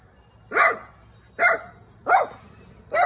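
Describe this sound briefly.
A dog barking in play.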